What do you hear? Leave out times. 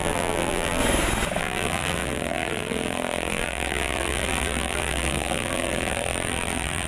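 A helicopter's rotor and turbine. First it is heard in flight, growing louder.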